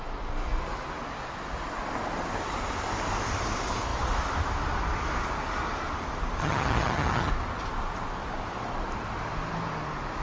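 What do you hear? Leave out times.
Road traffic on a city street.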